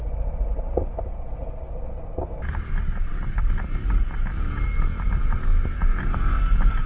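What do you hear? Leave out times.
Bajaj Boxer CT 100 single-cylinder four-stroke engine running while the motorcycle is ridden, with wind rumbling on the bike-mounted camera's microphone.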